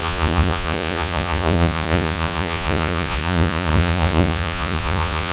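Công nông three-wheeled farm truck's single-cylinder diesel engine running under load as the stone-laden truck drives slowly, with a rapid, even knocking beat.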